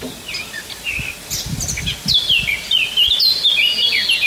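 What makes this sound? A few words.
bird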